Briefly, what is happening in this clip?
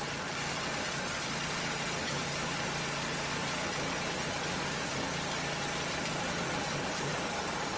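Brand-new Predator 212cc (6.5 hp) single-cylinder engine, electric-started cold on choke.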